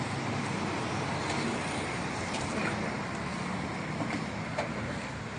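Steady roadside traffic noise, with a few faint clinks about one and a half, two and a half and four and a half seconds in.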